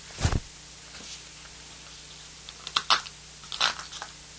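Cardstock pieces being handled and pressed into place on a work surface: a low thump about half a second in, then a few short crisp paper rustles about three to four seconds in.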